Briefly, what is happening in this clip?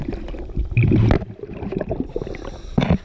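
Scuba diver's regulator breathing, heard underwater: about six long bursts of exhaled bubbles gurgling out, with quieter gaps for the in-breaths and a few short knocks between them.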